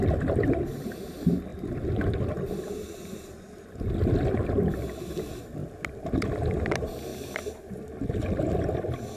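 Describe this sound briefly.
Scuba regulator breathing underwater, muffled through the GoPro Hero3's sealed waterproof housing.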